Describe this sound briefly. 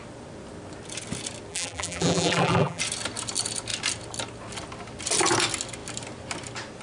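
Wire cutters and a screwdriver worked on stiff copper electrical wiring at a receptacle.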